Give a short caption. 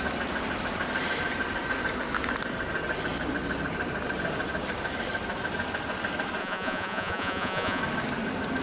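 Street ambience in a snowstorm: vehicle traffic and engines going by on a snowy city street.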